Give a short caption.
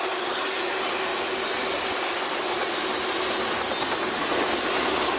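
Double-stack container freight cars rolling past on a curve, a steady rumble with wheels clacking over the rail joints and a faint high wheel squeal at times.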